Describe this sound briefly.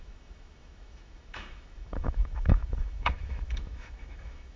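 Footsteps and knocks of someone moving through a house.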